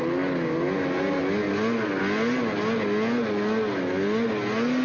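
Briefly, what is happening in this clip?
Snowmobile engine pulling through deep snow, its pitch rising and falling with the throttle.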